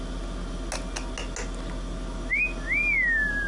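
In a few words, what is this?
whistling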